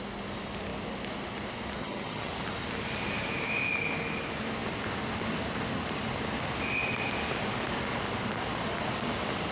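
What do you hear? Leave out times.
Steam railway station sounds.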